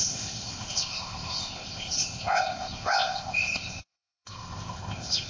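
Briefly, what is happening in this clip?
Birds chirping in short repeated high calls, over a faint steady low rumble.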